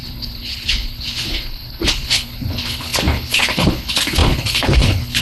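Footsteps and handling knocks as someone walks across a basement floor holding the camera: irregular thumps and clicks, denser and louder in the second half, over a steady low electrical hum.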